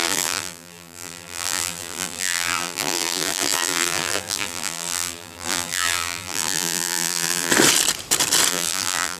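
Plastic food packages crinkling and rustling as a hand rummages through them and pulls them out of a bear canister. The sound comes in three bursts of a second or two each.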